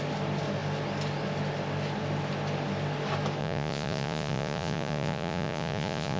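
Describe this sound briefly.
Steady mechanical hum of a motor running at a constant speed, holding several fixed tones, with a few faint light taps from handling.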